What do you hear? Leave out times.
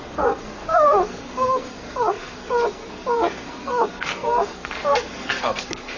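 German shepherd puppies whimpering.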